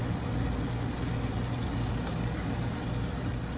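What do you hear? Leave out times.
Ground beef and rice cooking in a skillet while being stirred: an even, steady hiss with a low hum underneath.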